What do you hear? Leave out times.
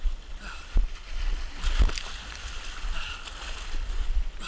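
Wind and motion rumble on a body-worn action camera's microphone, with a few sharp knocks as the wearer scrambles over dirt mounds.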